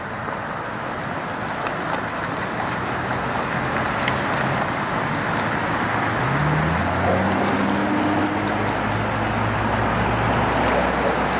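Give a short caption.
Road traffic noise from cars passing on a wide street.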